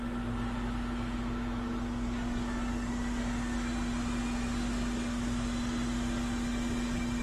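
Electric fan running, a steady mechanical hum with a constant low tone.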